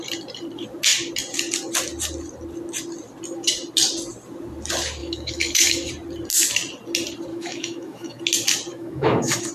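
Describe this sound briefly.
Florist's hand pruning shears snipping flower stems: sharp snips and clicks at irregular intervals.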